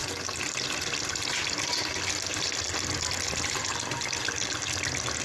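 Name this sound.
simmering curry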